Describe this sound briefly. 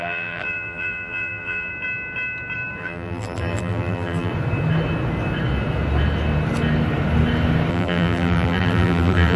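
Brightline passenger trains sounding their horns and running by.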